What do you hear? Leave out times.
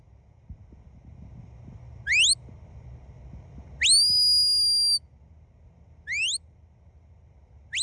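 A dog handler's whistle blown in three repeated pairs: a short rising chirp.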